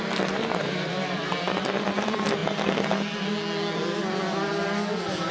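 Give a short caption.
Two-stroke 85cc motocross bikes racing, their engines revving up and down as they ride round the track.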